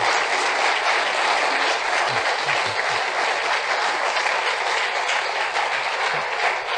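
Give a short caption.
Audience applauding in a lecture hall.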